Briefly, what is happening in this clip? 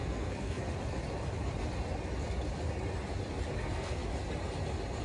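Train running, a loud steady rumble with the clatter of wheels on the rails.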